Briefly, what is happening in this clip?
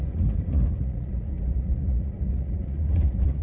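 Steady low rumble of a car driving slowly over a snow- and ice-packed road, heard from inside the car.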